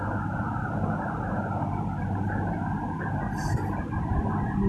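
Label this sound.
background noise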